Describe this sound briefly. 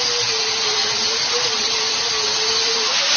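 Angle grinder grinding on a steel tube frame.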